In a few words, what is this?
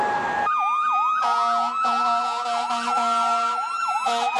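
fire truck siren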